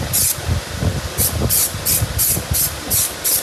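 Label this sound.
spray can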